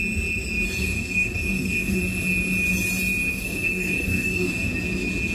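Freight cars of a CSX mixed manifest train (tank cars and boxcars) rolling past: a steady low rumble of steel wheels on rail with a thin, steady high-pitched wheel squeal held throughout.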